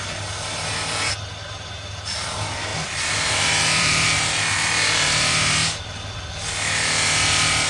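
Bench polishing motor running with a cloth buffing wheel, with the hissing rub of a small metal gear pressed against the spinning wheel. The rub breaks off twice for under a second while the part is lifted away, leaving only the motor hum.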